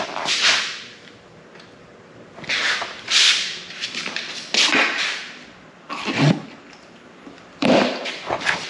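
Rustling and scraping handling noise from a GoPro being fitted and adjusted, in irregular bursts of about a second each, with one sharp click near the end.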